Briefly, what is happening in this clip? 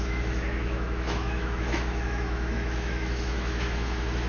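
Steady low electrical hum under room noise, with a few faint clicks.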